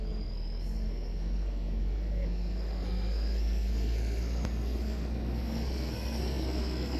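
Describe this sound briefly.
Steady low rumble of a car engine and road noise as a car pulls up and idles, with a faint high whistle that slowly rises and falls above it.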